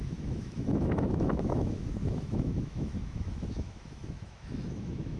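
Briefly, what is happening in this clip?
Wind buffeting the phone's microphone in gusts.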